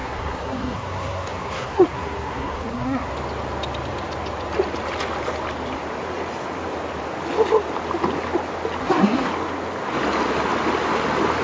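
Shallow rocky stream running steadily. About nine and a half seconds in it gets louder and brighter, with splashing as a person wades through the water.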